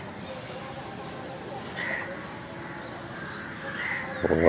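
Birds chirping and calling, with short high chirps and a few louder calls scattered over a steady outdoor background. Near the end a person's voice begins a long, drawn-out exclamation.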